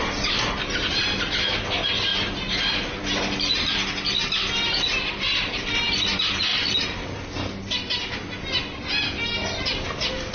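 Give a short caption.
A flock of zebra finches calling in a flight aviary: many short, overlapping calls that come thick and fast, over a steady low hum.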